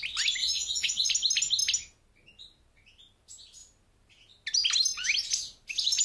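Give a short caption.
European goldfinch singing.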